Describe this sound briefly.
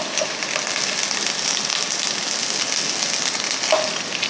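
Shrimp and okra sizzling in oil in a nonstick frying pan while chopsticks stir them, tapping against the pan.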